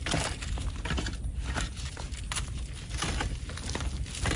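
Gloved hands digging through and pulling at raised-bed soil, with irregular faint scrapes and crunches of dirt and roots.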